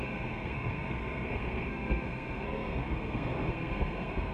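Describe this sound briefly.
Gauge 0 model train running along the track, heard from a camera riding on a wagon.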